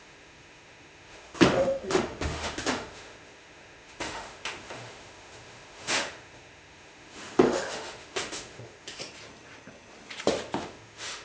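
Metal folding chair legs scraping and knocking on a concrete floor, with shoes scuffing, as someone tied to the chair jerks and scoots it along, in irregular bursts of a few knocks each.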